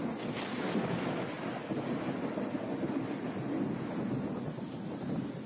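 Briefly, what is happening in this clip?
Heavy rain pouring down in a pre-monsoon nor'wester (Kalbaisakhi) thunderstorm, with gusting wind and a continuous rumble.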